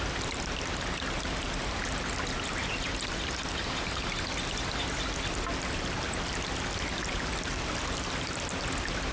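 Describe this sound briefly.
Shallow rocky stream rushing over boulders in a small cascade: a steady flow with scattered small splashes.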